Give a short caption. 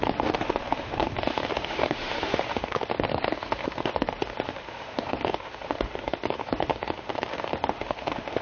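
Rain falling on a tarp shelter: a dense, irregular patter of drops.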